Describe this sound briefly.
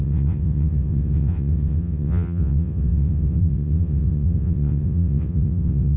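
Jet airliner cabin noise on landing: a steady low rumble of engines and airflow as the plane comes in over the runway and rolls out.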